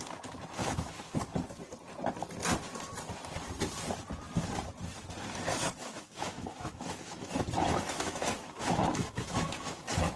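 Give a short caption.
Cardboard shipping box being torn open and handled: irregular rustling, scraping and knocking of cardboard flaps against the boxed game inside.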